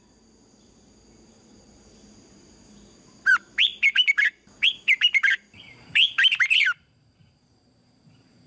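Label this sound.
bulbul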